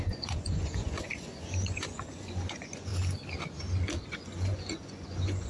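A person chewing a mouthful of soft, ripe Kadota fig close to the microphone, in a slow, steady rhythm of a little more than one chew a second, with small wet mouth clicks.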